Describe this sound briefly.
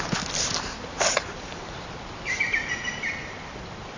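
A pug scuffling and hopping on grass and dry fallen leaves.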